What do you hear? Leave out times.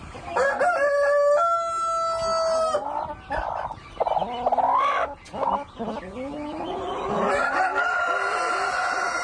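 Brahma hens clucking and calling.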